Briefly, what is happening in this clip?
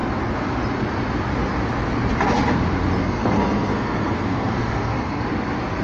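Rotopress garbage truck running steadily while bulky waste is loaded into its rear.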